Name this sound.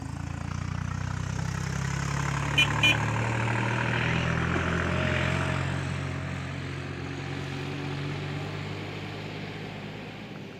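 saw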